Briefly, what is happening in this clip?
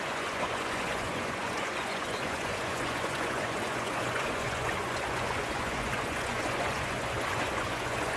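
Shallow mountain stream running over flat rock shelves: a steady rushing and trickling of water.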